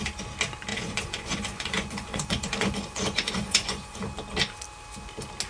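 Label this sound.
hand tool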